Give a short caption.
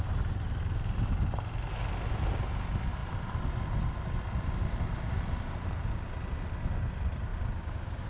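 Motorcycle riding along a gravel road: the engine runs steadily under a heavy rush of wind on the microphone and tyre noise from the loose surface.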